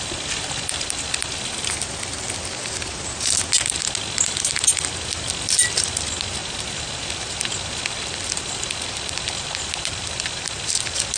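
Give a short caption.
Gray squirrel eating birdseed from a tray feeder.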